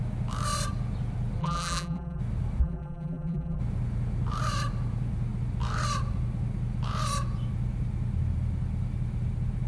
Soundscapes > Nature
Raven on Main Street
A loquacious raven perched on the bed of an idling pick-up truck parked at the corner of Main and Front Streets in Whitehorse, Yukon. Recorded in mono on an iPhone Xr on October 1, 2025.